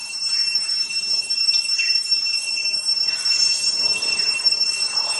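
Insects shrilling steadily on a high, even pitch over faint outdoor background noise.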